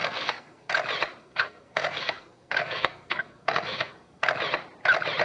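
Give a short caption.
Skateboards hitting the ground.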